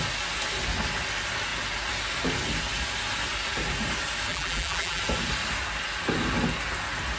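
Diced chicken and bell peppers sizzling as they fry in a frying pan, with a wooden spatula stirring and scraping through them now and then.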